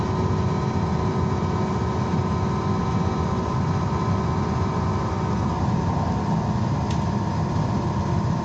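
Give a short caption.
Inside a BKM-321 trolleybus under way: low road and tyre rumble with a steady whine from the electric traction drive that drifts slightly in pitch.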